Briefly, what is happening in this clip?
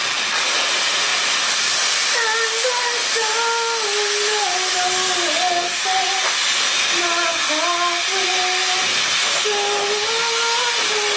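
Dyson Supersonic hair dryer blowing, a steady loud rush of air.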